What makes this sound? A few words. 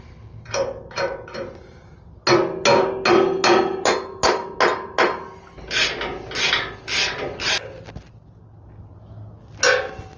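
hammer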